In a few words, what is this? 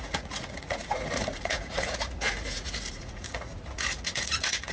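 balloon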